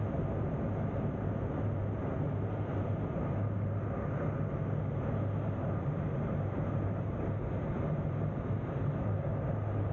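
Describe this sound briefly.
Wind rushing over the microphone of a camera carried in wingsuit flight: a loud, steady, unbroken rush of airflow.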